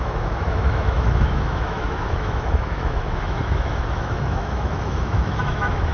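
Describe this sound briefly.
Steady outdoor background of road traffic noise with a gusty low rumble of wind on the microphone.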